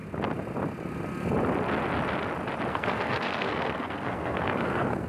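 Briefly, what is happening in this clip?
Wind rushing over the microphone and road traffic noise while travelling in a moving vehicle, rising and falling in gusts.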